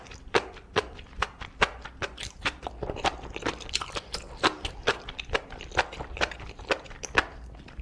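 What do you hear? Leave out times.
Close-miked chewing of a mouthful of enoki mushrooms in spicy sauce.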